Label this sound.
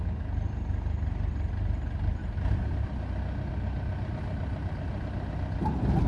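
combine harvester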